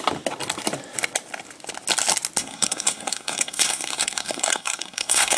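Foil wrapper of a 2007 Upper Deck Future Stars baseball card pack crinkling and tearing as it is opened by hand. The crackling is irregular and gets louder about two seconds in.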